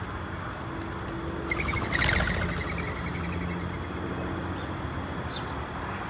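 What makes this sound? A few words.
sparrow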